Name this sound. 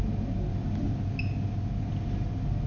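diagnostic tablet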